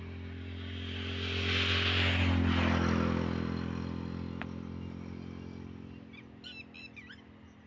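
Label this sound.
vehicle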